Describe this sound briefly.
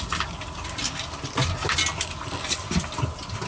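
Scattered knocks and rustles of handling.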